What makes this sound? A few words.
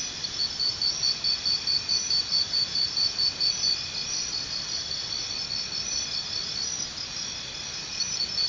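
cricket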